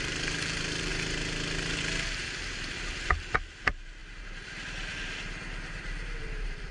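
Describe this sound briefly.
Go-kart engine running under throttle, its pitch rising and falling through the corners, under a loud rushing hiss of wind and spray on the onboard microphone.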